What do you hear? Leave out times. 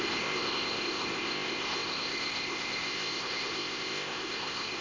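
Jet truck's turbine engine running steadily, a loud whine with several high steady tones over a dense rushing noise.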